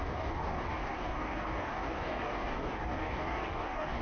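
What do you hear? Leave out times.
Class 313 electric multiple unit heard from inside its motor coach while running along the line: a steady rumble of wheels on rail and coach body noise, with some clicking over the rail joints.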